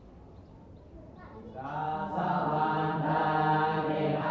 Luang Prabang, Wat Mai, Ceremony
End of ceremony
Luang Prabang, Laos